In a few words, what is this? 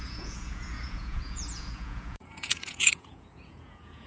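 crow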